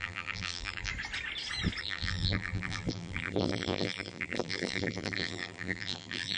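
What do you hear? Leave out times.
Small songbirds chirping rapidly and over and over in high, thin calls.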